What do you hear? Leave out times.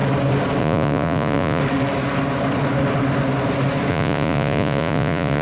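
Twin Allison T56 turboprops of a US Navy C-2A Greyhound running at taxi power, its eight-bladed propellers spinning. The sound is a loud, steady hum of several pitched tones over a rushing hiss.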